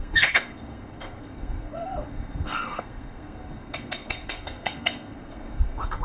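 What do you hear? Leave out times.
Alexandrine parakeet making a string of short squawks and calls.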